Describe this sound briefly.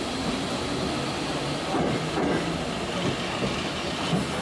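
Nose Electric Railway 7200 series electric train pulling out and moving away, its wheels clacking over the track in pairs of clicks, three pairs in all, over a steady hiss and hum.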